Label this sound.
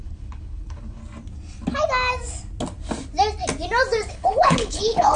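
child voice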